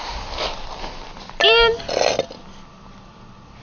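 A person's short, high-pitched vocal sound that rises and falls, about one and a half seconds in, followed at once by a brief rustling noise; faint handling noise before it.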